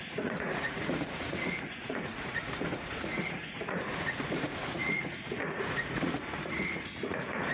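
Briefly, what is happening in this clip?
Automatic Tetra Pak cap assembly machine running: continuous rapid clicking and clattering of its pneumatic actuators and plastic cap parts.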